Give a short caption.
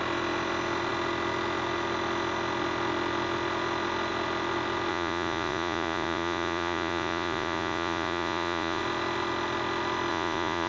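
Dremel Digilab LC40 laser cutter running a cut through cardboard: a steady, even mechanical hum that does not change.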